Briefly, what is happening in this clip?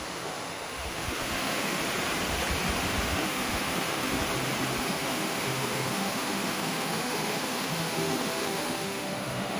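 Creek water rushing over rocks and small cascades in a steady hiss.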